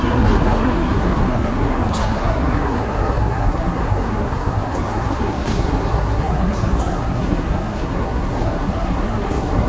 Šiaulių g., Kaunas, Lithuania - Near unfinished construction site
Recording near an unfinished building. Water dripping and general ambience of the construction site is heard together with distant traffic and cars passing by. Recorded with ZOOM H5.